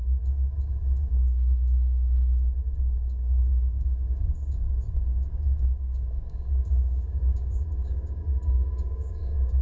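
Steady low rumble of an Alfa Romeo MiTo driving along the road, its road and engine noise heard inside the cabin through a windscreen suction mount, with faint light ticks now and then.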